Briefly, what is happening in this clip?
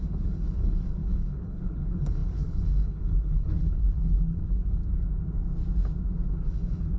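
A car driving slowly, its engine and tyre noise heard as a steady low rumble inside the cabin.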